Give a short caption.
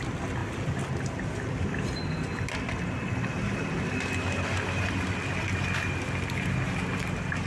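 A pan of chicken in a yellow cooking liquid bubbling hard over an open wood-and-paper fire.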